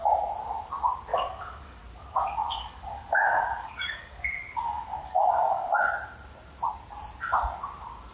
Soundscapes > Nature
cave dripping water
Field-recording from the entrance of a small cave with water on the floor and water dripping from the cave ceiling. Edited to reduce the wind sound a bit.
cave, dripping, field-recording, water